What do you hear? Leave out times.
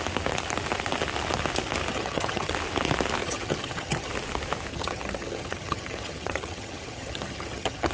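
Light, steady rain falling on leaves and grass, with many separate drops tapping throughout.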